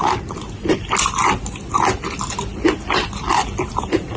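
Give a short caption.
Close-miked chewing of spicy green papaya salad with raw long beans and tomatoes.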